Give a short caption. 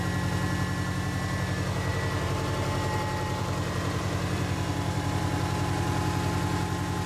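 2001 Subaru Forester's EJ25 flat-four idling steadily through an unequal-length header and a Magnaflow straight-through muffler, with the low boxer rumble of that exhaust setup.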